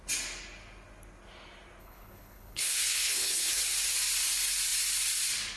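Compressed air hissing: a short sudden blast about half a second in that fades quickly, then a loud steady hiss that starts abruptly a little past halfway, lasts almost three seconds and tapers off near the end.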